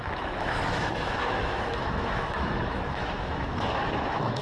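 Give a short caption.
Hockey skate blades carving and scraping on the ice right at the microphone, with many sharp clacks of hockey sticks striking pucks throughout.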